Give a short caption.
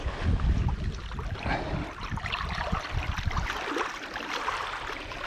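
Water sloshing at the shoreline as a bass is held in the shallows and released, with a low, uneven rumble of wind on the microphone.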